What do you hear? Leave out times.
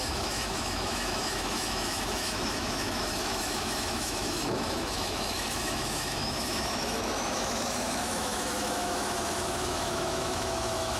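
Diesel engine of a six-wheeled off-road trial truck running hard and loud as the truck crawls over a dirt mound and drives away.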